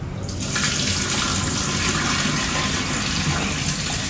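Kitchen tap running into a metal cooking pot held at the sink, starting about half a second in, as the dal in it is rinsed.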